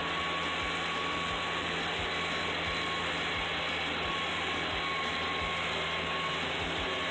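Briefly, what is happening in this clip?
Tractor engine running steadily under load, heard from inside the cab while it pulls a disc harrow, with a steady high whine over the engine noise.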